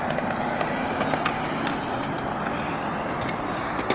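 Skateboard wheels rolling over concrete: a steady rumble with scattered small clicks.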